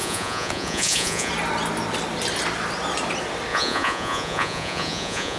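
Water poured from a ladle splashing and dripping into a stone temple purification basin, with one splash about half a second in and a few small drips and taps later. Birds chirp in the background.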